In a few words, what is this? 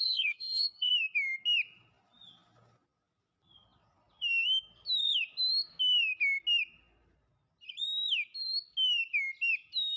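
magpie-robin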